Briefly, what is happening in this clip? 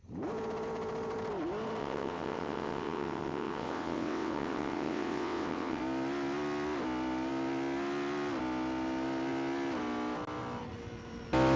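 Ariel Atom V8's 3-litre V8, built from two Hayabusa engines, heard from the cockpit accelerating hard through the gears: the pitch climbs steeply and drops back at each upshift. It comes in three cut-together stretches.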